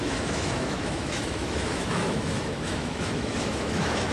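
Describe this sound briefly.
Autorack freight cars rolling past close by: a steady rumble of steel wheels on rail, with irregular clacks and rattles as the wheels cross the track.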